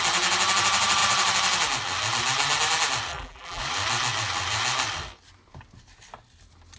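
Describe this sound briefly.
Hand-held electric drill with a diamond-tipped bit boring into Pamukkale marble, the motor speeding up and slowing down in a series of short bursts with brief stops.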